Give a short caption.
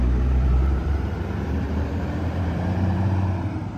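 Heavy diesel tractor-trailer engines pulling loaded fuel tankers away, the engine sound rising and falling through gear changes, with road traffic going by.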